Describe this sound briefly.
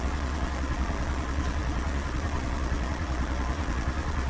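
Polaris Ranger 1000 XP's twin-cylinder engine idling steadily, warming the coolant up to temperature after the cooling system has been bled.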